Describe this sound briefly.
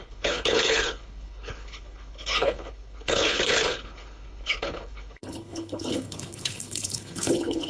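A stainless steel bowl scraping and clattering on a wooden floor as a cat paws at it, in a series of short bursts.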